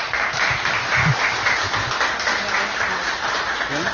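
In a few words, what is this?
applause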